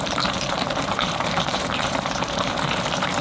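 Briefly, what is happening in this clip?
Sukiyaki simmering in its soy-and-sugar warishita broth in a shallow pot: a soft bubbling with small ticks.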